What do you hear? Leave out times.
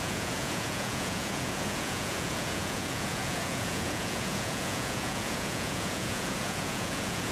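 Tegenungan Waterfall, a large single-drop fall, plunging into its pool: a loud, steady, unbroken rush of falling water.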